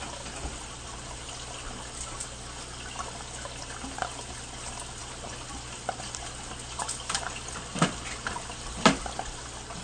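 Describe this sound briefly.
Steady trickle of water, like an aquarium filter's return flow, over a low hum.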